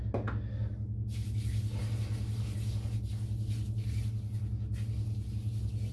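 Shaving brush being swirled and scrubbed around in a tub of shaving soap to load it. It gives a steady bristly hiss that starts about a second in.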